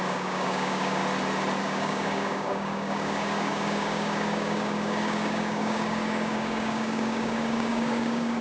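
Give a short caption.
Dodge Viper X10's V10 engine pulling hard at nearly constant revs, heard from inside the cabin over wind and tyre noise.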